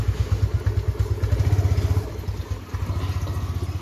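A small motorcycle engine running with a fast, even pulsing beat as the bike moves off, growing somewhat quieter after about three seconds.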